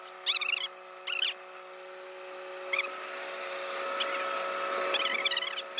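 A cat meowing several times in short, high calls over a steady mechanical hum.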